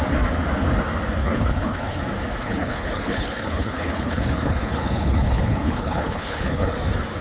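Bombardier Flexity 2 articulated tram running along street track, a steady rumble of wheels on rail with a faint high whine.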